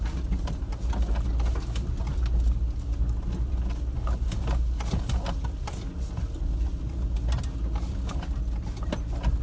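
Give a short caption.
A vehicle driving slowly over a rough dirt track: a steady low engine rumble, with frequent knocks and rattles from the bumps.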